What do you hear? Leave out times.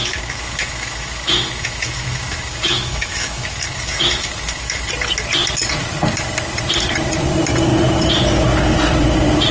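Light, irregular ticking and tapping of corncrake chicks' beaks and plastic feeding tweezers against a plastic food dish.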